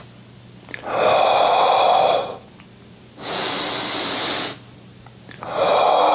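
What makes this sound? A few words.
breathing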